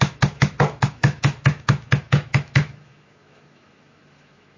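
Meat mallet pounding chicken breast fillets through a plastic bag on a plastic cutting board: rapid, even strikes, about five a second, that stop abruptly about three seconds in.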